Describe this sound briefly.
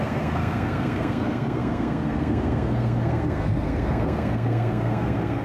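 Diesel tractor engines running as tractors pull slowly past close by, among them a Massey Ferguson 6480. The engine hum swells and eases as they go by.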